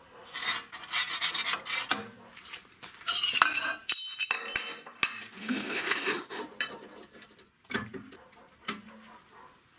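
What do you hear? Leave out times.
Steel parts and sheet steel handled on a steel workbench: clinks, knocks and scraping of metal on metal, coming and going in short bursts of handling.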